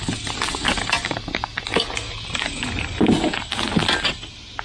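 A parts box and its packaging being handled: irregular clicks, crinkles and light knocks, with one louder knock a little after three seconds in.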